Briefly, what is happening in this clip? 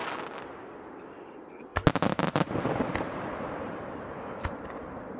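Aerial fireworks bursting.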